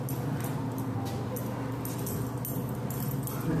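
A German Shepherd Dog searching with its nose at a skateboard's trucks and wheels, making faint scattered clicks and clinks over a low steady background.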